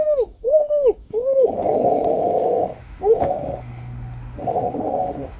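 A child's voice making Spinosaurus noises: three short, arching hoot-like calls, then a raspy gargling growl about one and a half seconds in, a brief call, and another raspy growl near the end.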